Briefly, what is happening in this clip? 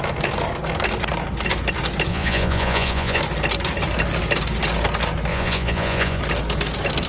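Lupin the Third pachinko machine in play: steel balls fired in a rapid stream, clattering down through the pins.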